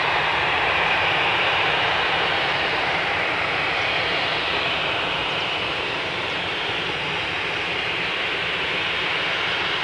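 Airbus A321 airliner's twin turbofan engines running at taxi power as it rolls along the taxiway: a steady jet whine and rush of air.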